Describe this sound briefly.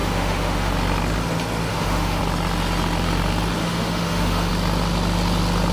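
Heavy vehicle diesel engines running steadily, from the tractors and tipper truck of a river-bed recovery.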